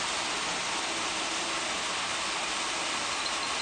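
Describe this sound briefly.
84-inch Blanchard rotary surface grinder running: the grinding wheel works a large metal plate on the turning table under a flood of coolant. The sound is a steady, unbroken hiss and rush.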